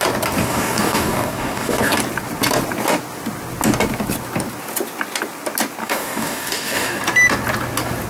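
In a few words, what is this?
printer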